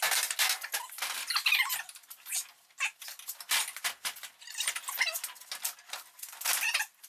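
Steel Craftsman tool chest being slid and tipped over a pickup's tailgate down onto a cart: an irregular run of squeaks, scrapes and knocks.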